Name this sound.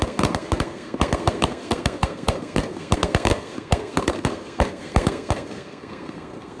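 fireworks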